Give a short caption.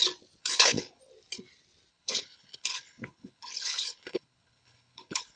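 Steel spoon stirring chopped raw mango in a clay pot: irregular scrapes and clinks of the spoon against the pot.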